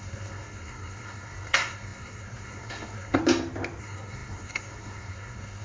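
Steady low kitchen hum while oil heats in an aluminium kadhai, with a sharp click about two seconds in and a short metallic clatter of cookware about a second and a half later, then a faint tick.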